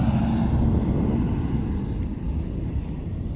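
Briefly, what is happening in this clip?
Modern low-floor articulated tram passing on street track.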